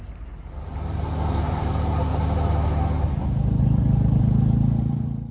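An engine running steadily, louder from about half a second in, then cut off suddenly just before the end.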